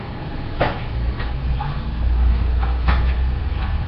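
A few faint, irregularly spaced clicks over a low, steady room hum.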